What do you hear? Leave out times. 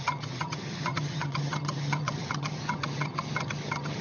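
Homemade air compressor running.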